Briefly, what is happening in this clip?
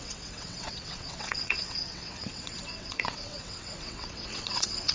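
A dog gnawing on a bone, its teeth cracking sharply against it several times.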